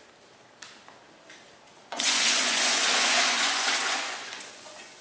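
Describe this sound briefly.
Water poured from a stainless steel pan into a plastic bucket to mix salt brine.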